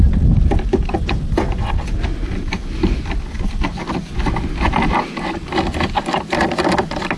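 Irregular light clicks and taps of a hand screwdriver and loose screws being worked at a riding mower's engine cover, with a low rumble in the first half.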